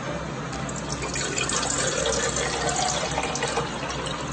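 A stream of water pouring into a plastic water bottle, swelling about a second in.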